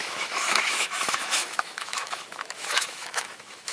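Rustling and crackling handling noise from a handheld camera brushing against a nylon camouflage jacket as it is carried outdoors, with many short sharp clicks scattered through it.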